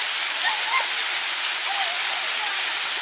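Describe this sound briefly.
Steady rushing wash of splashing water in a swimming pool.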